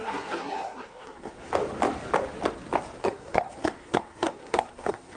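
Regular footfalls, about three a second, starting a little under two seconds in, after a brief murmur of voices dies away.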